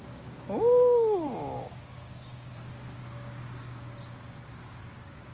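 A single hoot-like call about half a second in that rises and then falls in pitch, lasting just under a second, over a steady low hum.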